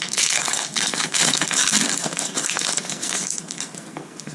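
Foil Pokémon booster pack wrapper being torn open and crinkled by hand, a rapid run of crackling rustles that dies down near the end.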